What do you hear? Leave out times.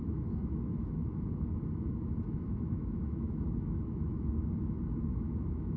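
Cabin noise of a Boeing 737-800 taxiing, its CFM56-7B engines running as a steady low rumble heard from a seat over the wing.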